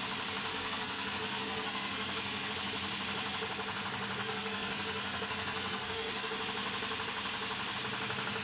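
Laboratory air compressor running steadily, with a constant hiss of compressed air bleeding out through the partly opened air receiver valve, set to hold the receiver at a constant pressure. The hiss dips slightly about three and a half seconds in.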